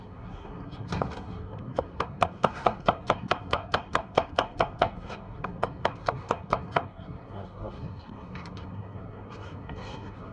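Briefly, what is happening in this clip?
Chef's knife slicing onions on a plastic cutting board.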